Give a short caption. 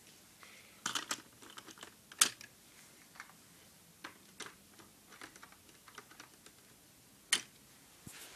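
Lego minifigures and plastic pieces being handled and clicked onto a Lego train: scattered sharp plastic clicks and taps at irregular intervals.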